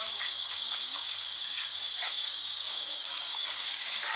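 A steady high-pitched hiss with no clear events.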